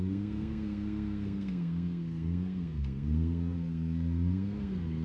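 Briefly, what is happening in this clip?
Can-Am Maverick X3's turbocharged three-cylinder engine revving up and down in repeated throttle bursts as the side-by-side crawls up a washed-out rocky gully.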